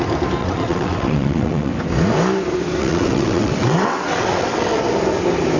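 Performance car engines revved in short rising blips as the cars pull away, twice, about two and three and a half seconds in. The second comes as a Porsche Cayman GT4 drives past with its flat-six.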